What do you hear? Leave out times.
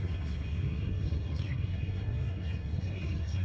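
Birds chirping in quick clusters of short, high notes, with a few longer falling whistled calls now and then, over a steady low hum.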